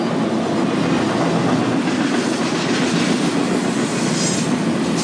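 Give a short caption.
Cars of a BNSF intermodal freight train rolling past: a steady loud rumble of steel wheels on rail.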